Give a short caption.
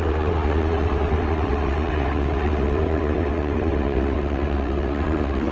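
UH-60 Black Hawk helicopter with its twin turboshaft engines, flying low overhead with a water bucket slung beneath it. The rotors give a steady, heavy throb, and its pitch drifts up and down as the helicopter moves.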